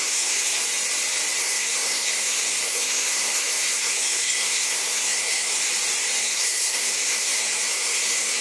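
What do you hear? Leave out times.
Sawmill band saw running steadily while ripping timber into long thin planks: a constant, loud, high hiss that does not let up.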